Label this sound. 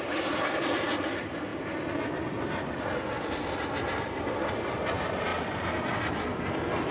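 jet aircraft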